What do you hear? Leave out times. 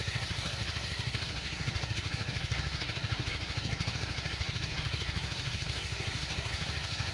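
Band sawmill running with a steady, engine-like drone while a teak log is sawn. Its low hum shifts slightly in pitch a couple of times.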